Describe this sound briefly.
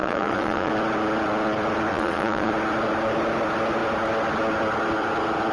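RB S7 .21 nitro engine in an OFNA Ultra LX RC buggy running hard, heard close from an onboard camera beside the cylinder head.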